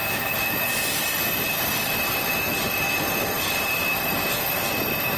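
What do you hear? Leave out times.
Passenger train rolling slowly past on the curved track, with a loud steady rumble of wheels on rails and a thin, continuous, high-pitched squeal of wheel flanges grinding against the rails through the curve.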